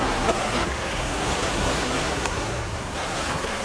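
Surf breaking and washing up the beach, with wind rumbling on the microphone. The wash swells about a second in and eases off near three seconds.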